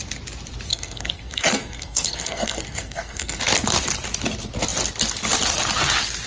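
Clear plastic shrink-wrap being torn and peeled off a toy box by hand, crinkling irregularly, with two sharp louder crackles about two seconds in.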